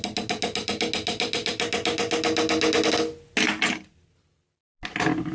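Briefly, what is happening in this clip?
Protruding metal tube rivets on a wooden knife handle being cut down flush by hand, in runs of quick back-and-forth strokes with a ringing metallic note.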